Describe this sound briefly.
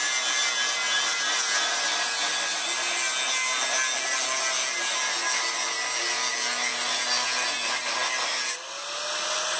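Handheld angle grinder cutting steel with an abrasive disc, a continuous loud grinding whine.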